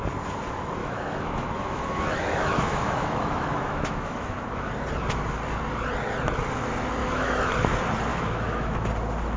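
Road traffic: a steady hum of cars, with vehicles swelling past about two seconds in and again twice later on.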